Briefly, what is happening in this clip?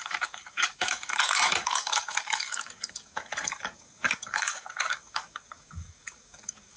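Hands unwrapping a Kinder Joy egg and handling its toy: a crinkly wrapper and a paper leaflet rustle, with many small clicks of hard plastic capsule and toy parts.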